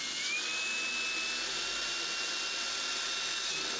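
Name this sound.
drill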